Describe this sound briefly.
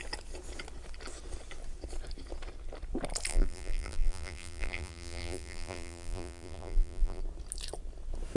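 Close-miked biting and chewing of a coney dog, a hot dog in a soft steamed bun with meat sauce and mustard, with scattered sharp mouth clicks through the chewing.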